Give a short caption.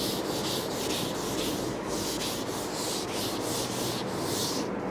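Handheld whiteboard eraser rubbing across a whiteboard in repeated quick strokes, wiping off marker writing.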